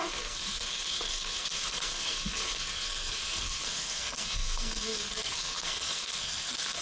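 Meat and mushrooms sizzling steadily in a hot tabletop pan, with occasional light clicks of chopsticks against the food and pan.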